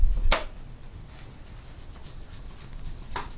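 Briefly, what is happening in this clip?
A wipe rubbing over the painted arm of a Necchi Supernova sewing machine as polish is worked in, a faint dry swishing.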